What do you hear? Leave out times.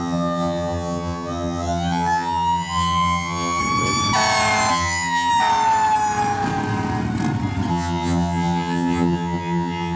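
Emergency vehicle sirens.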